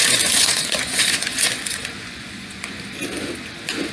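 A bag of Bugles Ranch corn snacks crinkling as it is pulled open, loudest in the first second, then only faint rustles and a few small clicks.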